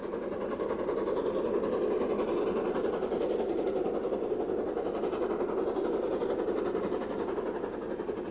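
BR Standard Class 4 2-6-0 steam locomotive working a train, a steady running sound that swells about one and a half seconds in and eases slightly near the end.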